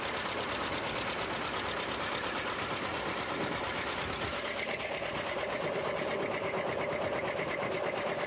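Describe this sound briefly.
Antique farm tractor engine running steadily with a rapid, even clatter.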